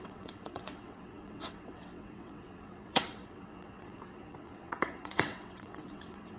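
Aluminium beer can being handled for shotgunning: small taps and clicks of fingers on the can, a sharp click about three seconds in as the side of the can is pierced, then a cluster of clicks ending in a short crack and hiss as the tab is popped open just before drinking.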